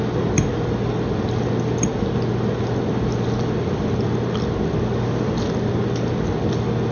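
A few faint, separate clicks of a metal fork against the bowl as ramen noodles are stirred and picked up, over a steady low hum.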